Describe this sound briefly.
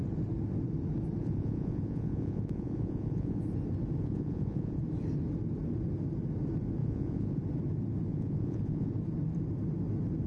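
Boeing 737 airliner cabin noise on final approach: a loud, steady low rumble of the engines and the air rushing past the fuselage and wing, heard from inside the cabin.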